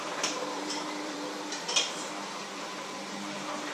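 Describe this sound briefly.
Electric hand mixer running in a bowl, a steady motor hum, with a few sharp clinks against the bowl.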